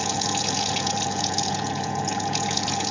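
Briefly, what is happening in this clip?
Hot water tap running steadily into a bathroom sink.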